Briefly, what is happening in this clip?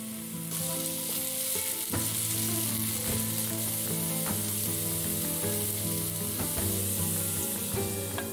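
Shallots and diced potatoes sizzling in olive oil in a nonstick frying pan, stirred with a wooden spatula.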